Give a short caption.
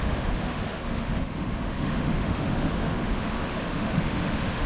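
Wind buffeting the microphone over the steady wash of sea waves breaking on rocks below.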